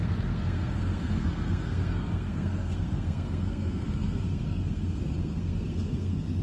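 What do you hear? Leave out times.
Diesel tractor engines running steadily while working to pull out a loaded grain trailer stuck in soft, wet field soil.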